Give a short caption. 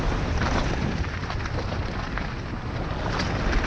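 Wind buffeting the microphone of a camera on a fast-moving mountain bike, with tyres rumbling over dirt and gravel and frequent short rattles and knocks from the bike over bumps.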